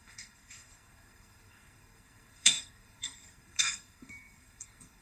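A spoon clinking against a dish while scooping wonton filling: a few light taps, then two sharper clinks about a second apart near the middle.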